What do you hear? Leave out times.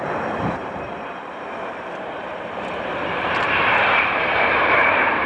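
Boeing 777-300ER's GE90 turbofan engines running on the runway.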